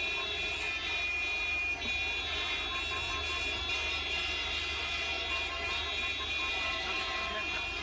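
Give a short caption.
A long line of stopped cars honking their horns together, several held horns of different pitches overlapping without a break: a traffic jam of impatient drivers.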